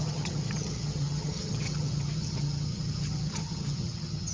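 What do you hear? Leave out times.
Outdoor background.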